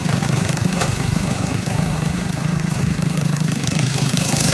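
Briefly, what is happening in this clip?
Cub Cadet wheeled string trimmer running steadily under load as its spinning line cuts through tall grass and weeds. A hissing swish of cutting swells and fades several times as it pushes into thicker growth.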